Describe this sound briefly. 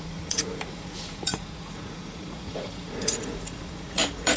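Small metal objects clinking and clicking as they are handled: a handful of sharp, irregular clicks.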